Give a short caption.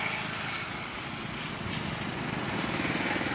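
Airbus A320-214 on final approach, its CFM56 jet engines heard as a steady rushing noise that stays even throughout.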